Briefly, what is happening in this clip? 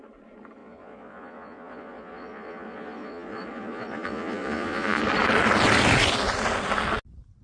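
A road vehicle approaching and passing.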